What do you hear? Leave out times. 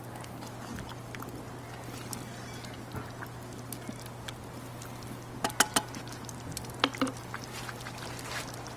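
Wood fire crackling under a cast-iron skillet, with butter chicken curry bubbling in a cast-iron Dutch oven.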